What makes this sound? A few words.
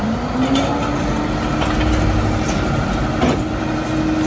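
garbage truck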